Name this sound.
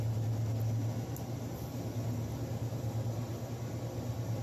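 hum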